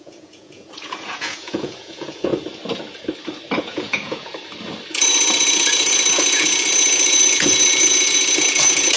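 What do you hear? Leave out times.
Mechanical kitchen timer ticking.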